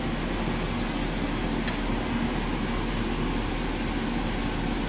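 Steady whirring hum and hiss of kitchen machinery noise, even throughout, with a faint light clink about two seconds in.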